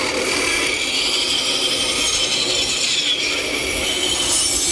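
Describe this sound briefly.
Bandsaw cutting the curved outline of a corbel out of 1-inch-thick white oak, the blade running steadily through the wood.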